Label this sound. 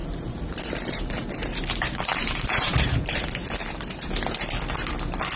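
plastic packet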